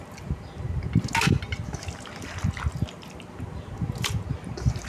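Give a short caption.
Marinated mutton and potato pieces dropped by hand into a metal pressure cooker: faint wet plops and squelches.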